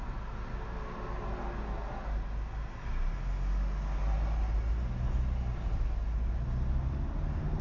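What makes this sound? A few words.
car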